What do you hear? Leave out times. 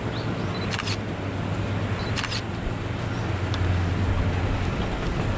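Former Kintetsu electric train approaching slowly, a steady low hum.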